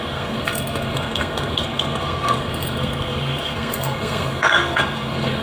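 Steady low kitchen room hum with a few faint ticks, then a sharp clink of kitchen dishware a little over halfway through, followed by a smaller clink.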